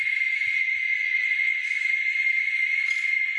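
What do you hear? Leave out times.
A chorus of insects buzzing in one steady, unbroken high-pitched drone.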